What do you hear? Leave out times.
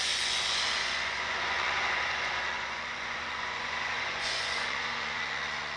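Grapple truck's diesel engine idling steadily.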